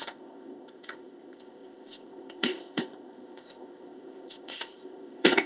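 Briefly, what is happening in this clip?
Eggs being cracked on the rim of a stainless steel mixing bowl.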